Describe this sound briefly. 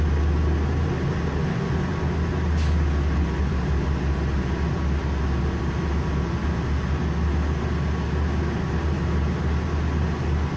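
Steady low hum of a New Flyer C40LF natural-gas transit bus's engine, heard from inside the bus as it sits in traffic.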